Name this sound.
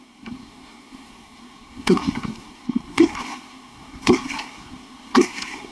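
catfish clonk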